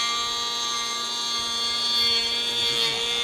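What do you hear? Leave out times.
Voto 21V cordless brushless wood planer running with a steady high whine.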